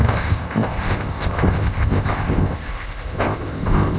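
Wind rushing over the microphone of an action camera as a skier goes fast downhill, mixed with skis hissing over packed snow.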